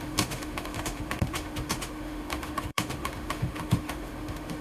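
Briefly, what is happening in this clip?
Typing on a computer keyboard, quick uneven key clicks over a faint steady hum, as an email is typed out.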